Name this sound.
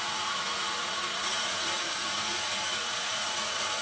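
band saw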